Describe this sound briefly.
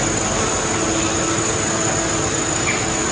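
Insects droning steadily in a continuous high-pitched chorus.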